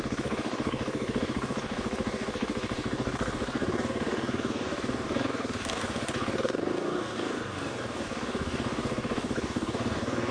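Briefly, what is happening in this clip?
Husqvarna 701 Enduro's single-cylinder engine running steadily while the bike is ridden along a dirt trail.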